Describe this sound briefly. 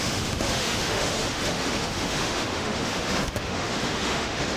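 Steady, loud wind rumbling over the microphone of a camera moving through traffic.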